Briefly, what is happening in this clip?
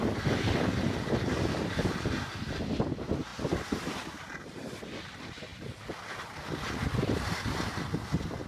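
Wind rushing over the microphone while skiing downhill, mixed with the scrape and hiss of skis on packed snow.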